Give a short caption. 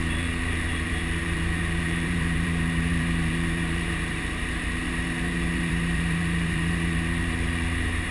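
DHC-6 Twin Otter's twin PT6A turboprop engines and propellers droning steadily, heard from inside the cockpit during the approach to landing. A strong low propeller hum and a higher turbine whine hold steady throughout, the low hum wavering slightly at times.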